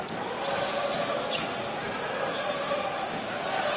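Basketball arena during live play: a steady crowd hubbub with the ball bouncing on the hardwood court, and a sharp click about a quarter second in.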